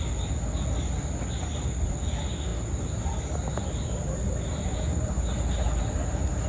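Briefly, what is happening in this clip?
Evening insect chorus: a steady high-pitched trill with a softer pulsing chirr beneath it, over a low outdoor rumble.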